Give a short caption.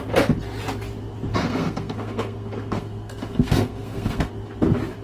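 Footsteps on a hardwood floor, with scattered light knocks and clicks over a steady low hum.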